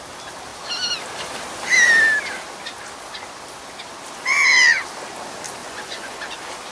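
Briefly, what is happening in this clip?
Steady wash of ocean waves with a bird calling several times over it in short honking calls.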